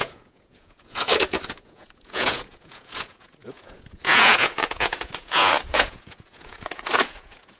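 Red cloth masking tape being peeled off a stucco wall and window frame in a series of short ripping pulls, about six in all, with the plastic sheeting it holds crinkling.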